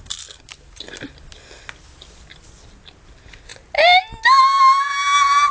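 A few faint clicks and a brief hiss, then about four seconds in a high-pitched voice gives a short sliding cry followed by a long high held note of about a second and a half.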